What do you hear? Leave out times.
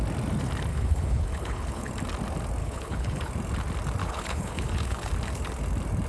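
Steady low rumble of wind on the microphone, mixed with tyre noise from a bicycle rolling along a tarmac path.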